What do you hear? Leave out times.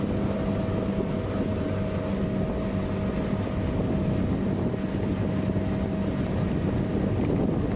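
Boat engine running steadily under way, with wind buffeting the microphone.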